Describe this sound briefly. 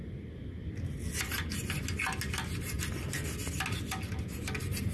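A long twisted-wire gallery brush scrubbing inside the oil passages of a cast-iron Willys L134 engine block, loosening dirt from the galleries. It starts as irregular scratching.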